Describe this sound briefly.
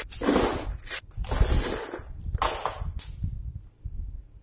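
Plastic bag rustling and crinkling in repeated short bursts as plastic ice packs are handled.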